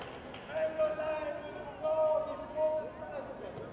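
A young child's high voice in a few short phrases, each held at a fairly level pitch.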